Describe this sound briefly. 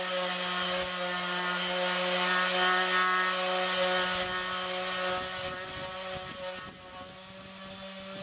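Makita random orbit sander with 60-grit paper sanding walnut: a steady motor hum under the hiss of the abrasive on the wood.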